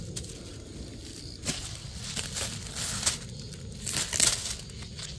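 Black plastic mulch film and corn leaves crinkling and rustling under a hand working at the base of a sweet corn plant to strip off its suckers: a string of short, irregular crackles.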